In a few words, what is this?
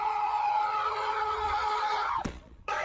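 vehicle horn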